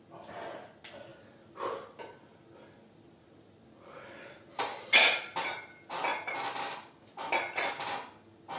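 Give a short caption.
Metal clinking and rattling from a pair of 8 kg dumbbells, swung out and lowered on repeated bent-over reverse-fly reps.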